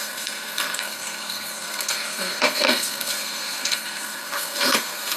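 A few light clicks and taps of small hand tools handled on a wooden workbench, as a pencil, tape measure and wooden marking gauge are set against a hardwood block. The loudest is a pair of sharp ticks close together about two and a half seconds in.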